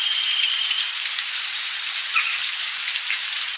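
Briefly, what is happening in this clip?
Steady light rain falling, heard as an even hiss with scattered drop ticks.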